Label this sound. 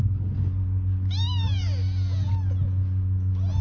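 kitten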